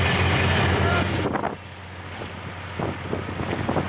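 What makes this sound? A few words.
tugboat engine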